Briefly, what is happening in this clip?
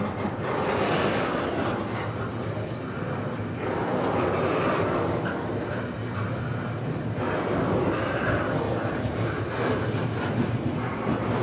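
Slow-moving double-stack intermodal freight train rolling past, a steady noise of steel wheels on rail from the container well cars.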